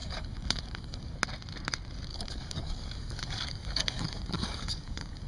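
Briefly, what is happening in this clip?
Wood campfire crackling, with irregular sharp pops over a steady low rumble.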